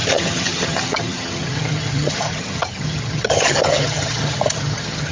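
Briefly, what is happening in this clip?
Metal perforated spatula stirring chicken pieces in an aluminium kadai, with several sharp clanks and scrapes against the pan.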